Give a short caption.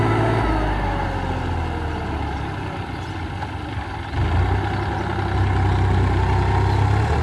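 TAFE tractor's diesel engine running steadily under load while tilling a wet field.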